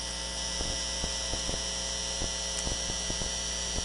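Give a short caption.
Steady electrical mains hum in the audio feed, fairly quiet, with faint irregular clicks and knocks over it.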